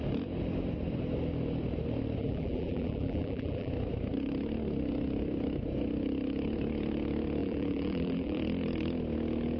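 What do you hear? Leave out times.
Off-road race vehicle's engine running hard, heard on board, its revs rising and falling as it accelerates and lifts over rough desert ground, with knocks and rattles from the vehicle.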